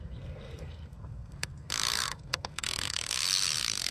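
Fishing reel ratcheting as line runs against its clicker or drag, in a short spell about two seconds in and a longer one from about three seconds in, with a few sharp clicks of handling before it.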